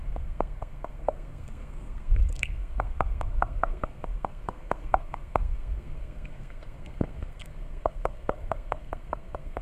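Close-miked ASMR mouth sounds: quick, even, wet clicks at about four or five a second, in three runs with short pauses between. A soft low thud comes about two and a half seconds in.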